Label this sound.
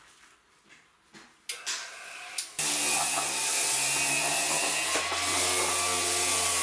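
electric sander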